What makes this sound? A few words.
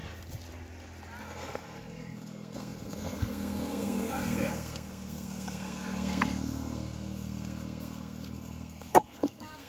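vehicle engine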